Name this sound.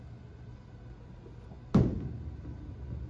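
bowling ball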